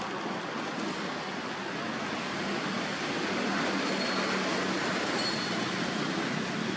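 Water splashing and sloshing as macaques move and grapple in a shallow muddy pool, swelling louder about halfway through. Two brief high peeps are heard during the loudest part.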